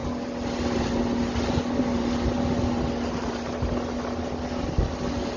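Motorboat engine running steadily under way, a constant hum, over a steady rush of wind and water noise.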